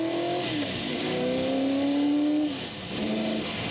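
Ford GT40 Mk1's small-block V8 accelerating hard, heard from inside the cockpit. The engine note climbs, falls sharply just under a second in as it shifts up, climbs again for about two seconds, and drops again near the three-second mark at the next shift.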